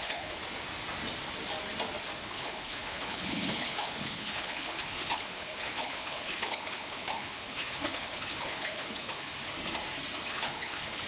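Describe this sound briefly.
Industrial egg breaking and separating machine running: a steady, dense clatter of many small clicks from its metal cracking arms and cups, over a constant hiss.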